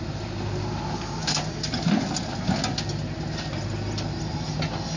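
JCB 3DX backhoe loader's diesel engine running steadily as its backhoe bucket dumps soil into a steel tractor trailer, with a few clattering knocks and thuds between about one and two and a half seconds in.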